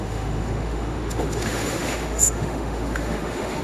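Steady rush of river water around an inflatable kayak moving downstream, with a low rumble underneath and one brief sharp click about two and a half seconds in.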